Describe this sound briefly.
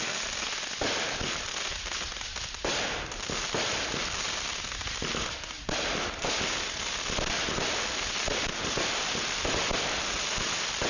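Fireworks going off in a dense barrage, a rapid run of pops and bangs from shells bursting overhead.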